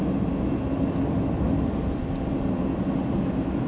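Steady road and engine noise inside a moving car's cabin: a continuous low rumble of tyres on the road with an even engine hum.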